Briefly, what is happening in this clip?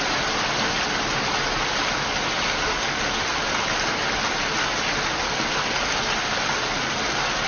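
Steady rain falling: an even, unbroken hiss that holds the same level throughout.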